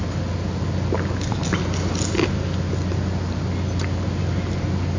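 A man drinking from a glass close to the microphone, faint, with small mouth and glass clicks scattered through, most of them about one and a half to two and a half seconds in, over a steady low hum.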